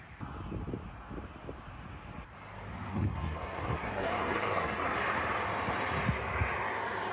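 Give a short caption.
Iveco Daily camper van driving along a road.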